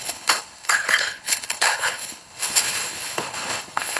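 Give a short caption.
Plastic lens caps clicking on and knocking against a Canon EF 50mm f/1.8 II lens as it is handled.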